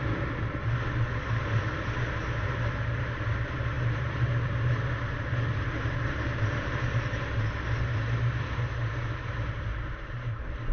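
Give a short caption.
Yamaha DT175 dirt bike's two-stroke engine running steadily under way.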